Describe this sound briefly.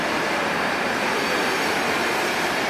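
Tatra T6A5 tram approaching and slowing into a stop: steady rumble of wheels on rails.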